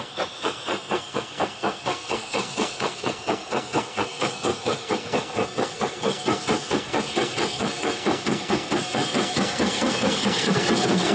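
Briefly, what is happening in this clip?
BR Standard Class 5 steam locomotive working a goods train.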